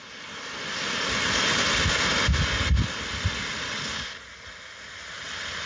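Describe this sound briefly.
A small black-powder-type rocket motor (blend-and-press propellant of potassium nitrate, charcoal, sulfur, KHP and a little potassium perchlorate) static-fired on the ground, its exhaust giving a rushing hiss.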